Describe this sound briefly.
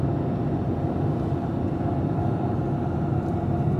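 Car cabin noise while driving: engine and tyre rumble running steadily.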